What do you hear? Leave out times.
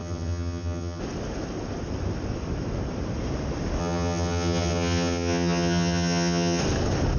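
Sea surf washing and breaking against the rocks of a jetty, with wind rushing over the microphone.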